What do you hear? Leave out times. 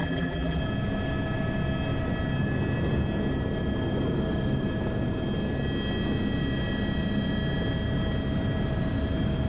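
Helicopter engine and rotor running at flight power, heard from inside the cabin.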